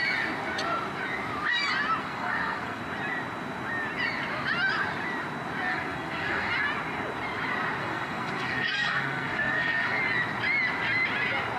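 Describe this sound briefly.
A flock of waterbirds calling: many overlapping calls that bend in pitch.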